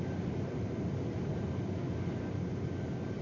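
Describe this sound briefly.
Lockheed L-1011 TriStar jet airliner heard from the flight deck on the runway.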